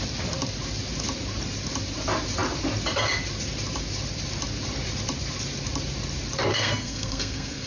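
Kundo electromagnetic clock movement ticking faintly, with one brief louder noise about six and a half seconds in.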